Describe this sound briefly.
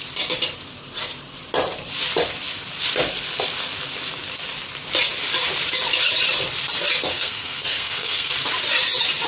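Beaten eggs frying in oil in an aluminium wok, sizzling, while a metal slotted spatula scrapes and knocks against the pan as they are scrambled.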